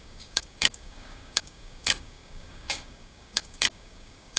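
Computer mouse clicking: about eight short, sharp clicks at irregular intervals, some in close pairs.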